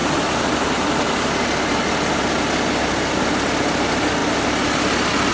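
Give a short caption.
Tracked rice combine harvester running steadily at close range: a constant loud drone of its engine and threshing and unloading machinery.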